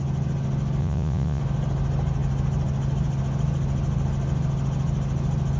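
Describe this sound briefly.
Light helicopter in flight heard from inside the cabin.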